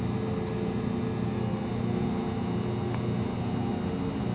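Steady electrical hum from the large stepper motor on a Bridgeport mill's table drive, held energised by its EasyDriver while being jogged a half thousandth at a time, with a few faint ticks.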